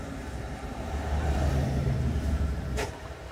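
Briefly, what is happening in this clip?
Heavy diesel trucks driving past close by, their engine noise swelling as each one passes.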